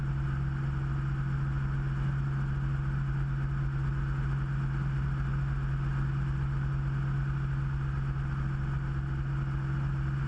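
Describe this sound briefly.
Helicopter in steady cruise flight, heard from a camera mounted on the outside of its fuselage: an unchanging loud drone of engine and rotor with a strong steady low tone, over wind rush and rumble.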